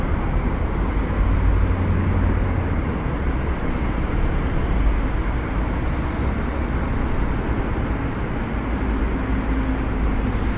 ambient sounds in the former Quelle distribution center